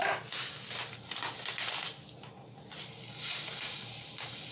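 Sugar being scooped from a plastic bag into a drinking glass: the bag crinkles and the granules hiss against the glass, with a couple of sharp taps of glass on metal near the start.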